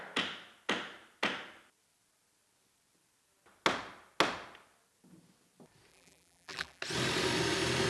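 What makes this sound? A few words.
hammer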